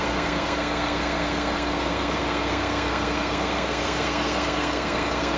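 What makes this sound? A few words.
machine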